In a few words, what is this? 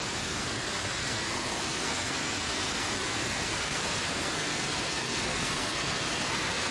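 waterfall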